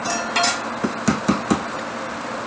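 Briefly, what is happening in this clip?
Stainless steel mixing bowls clinking and knocking as they are handled and set down on the counter and cutting board: about a dozen sharp, scattered clinks, a few ringing briefly.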